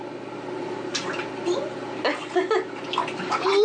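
Toddler in a bathtub, with a steady hiss like water and a few knocks of plastic bath toys against the tub. A short child's vocal sound comes near the end.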